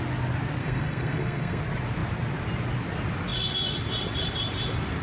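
Busy city road traffic next to a railway line, a steady low rumble of engines and tyres. About three and a half seconds in, a high-pitched vehicle horn beeps in quick pulses for about a second and a half.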